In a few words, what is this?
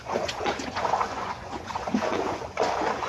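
water splashing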